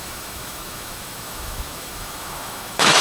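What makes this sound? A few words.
rifle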